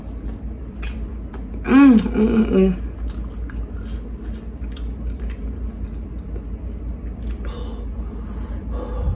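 A person chewing crunchy fried chicken nuggets close to the microphone, with small crackles and clicks all through. A brief vocal sound about one and a half seconds in is the loudest moment.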